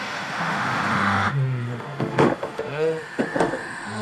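Screen static: a hiss of white noise that starts abruptly and holds for about a second and a half, then sinks under voices.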